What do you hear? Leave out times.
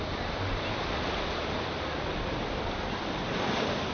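Small waves washing onto the beach, with wind on the microphone.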